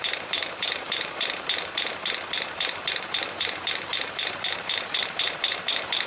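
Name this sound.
reed switch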